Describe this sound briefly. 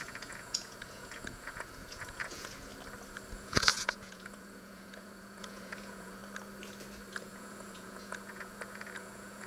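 Scattered faint clicks and small knocks.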